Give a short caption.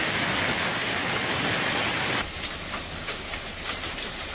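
Hail and heavy rain pelting down: a dense, steady hiss of countless small hits.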